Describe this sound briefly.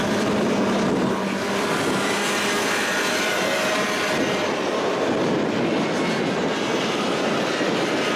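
Engines of 6x6 ATVs racing, several machines running hard, their drone wavering in pitch as they accelerate and pass.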